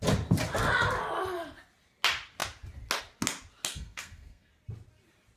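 Mini basketball play at an over-the-door hoop: a loud clattering burst as the shot meets the hoop and door, then about six sharp slaps roughly a third of a second apart that fade out, like the small ball bouncing on the tile floor.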